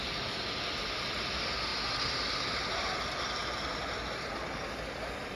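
Model train running past on layout track: a steady mechanical hum and rumble of the locomotive and rolling freight cars.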